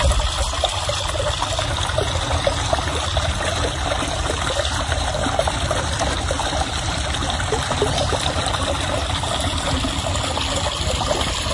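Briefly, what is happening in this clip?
Shallow creek water trickling steadily over rocks and through a rock-lined stream bed.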